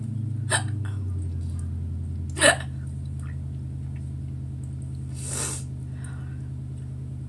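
Hiccups brought on by eating spicy noodles: two sharp hiccups about two seconds apart, the second louder, then a softer breathy sound about five and a half seconds in, over a steady low hum.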